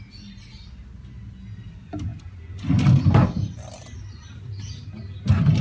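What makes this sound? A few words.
drawer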